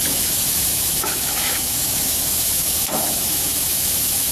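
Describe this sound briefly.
Beef steaks and pork loin sizzling on a hot gas grill's grates, the sizzle growing slightly as more pieces are laid down. About ten sharp clicks of metal tongs against the grate are scattered through it.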